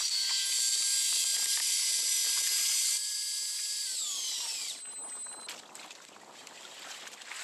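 Daiwa Seaborg 200J-L electric fishing reel's motor winding in line: a high whine that starts abruptly and runs steady for about three and a half seconds. It then drops in level and falls in pitch as the motor slows and stops about four and a half seconds in.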